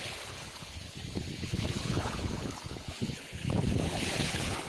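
Small waves washing up and drawing back over a beach of tiny shells and gravel, with wind buffeting the microphone. A wash of surf swells up about four seconds in.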